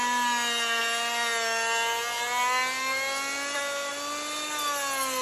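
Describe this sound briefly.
Electric plunge router running and cutting a profile into a hardwood frame, its motor whine sagging and rising as the bit takes and sheds load.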